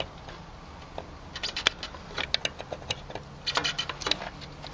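Small sharp clicks and ticks in a few quick clusters, with quiet gaps between them, as gloved hands push wire spade connectors onto the terminals of an Emerson SureSwitch in an air-conditioner's condensing unit. The loudest click falls about one and a half seconds in.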